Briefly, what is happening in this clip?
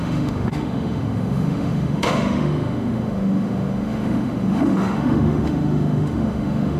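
Handling sounds as a plastic wire-feed tube is fitted to a laser welder's wire feeder.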